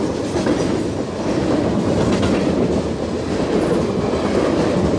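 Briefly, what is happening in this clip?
Freight train cars rolling past, their steel wheels clacking in a steady run of knocks over the rail joints and the crossing diamond, over a continuous rumble.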